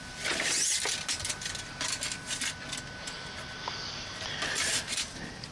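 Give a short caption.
A steel tape measure is pulled out and laid across a brass shower valve.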